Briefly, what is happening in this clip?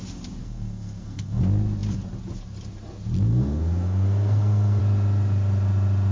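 Car engine heard from inside the cabin during a quarter-mile drag run. It gives a few short revs.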